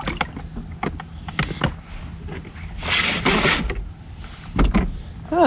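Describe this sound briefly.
Small scattered clicks and knocks of fishing tackle being handled at a spinning reel, over water lapping against an inflatable boat and a low wind rumble.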